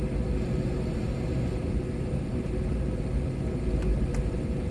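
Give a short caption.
Steady rumble with a low, even hum inside the cabin of an Airbus A321neo taxiing on its Pratt & Whitney PW1100G geared turbofans.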